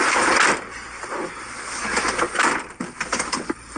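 Scuffling and clothing rustle in the back seat of a police car as a man is pushed in, with a couple of thumps in the first second. Then one sharp knock about two and a half seconds in, followed by a few light clicks.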